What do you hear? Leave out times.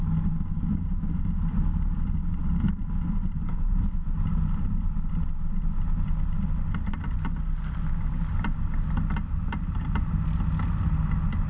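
SeaRey amphibious seaplane's pusher engine running steadily as the plane taxis on the water, with water rushing and splashing along the hull.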